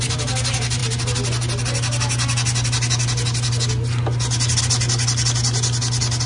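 Bicycle disc brake pad rubbed rapidly back and forth by hand on 220-grit wet-and-dry sandpaper, a fast scratchy scraping that pauses briefly about four seconds in and stops at about six and a half seconds. The sanding takes off the shiny glaze left by contamination on the pad surface. Two light clicks come near the end.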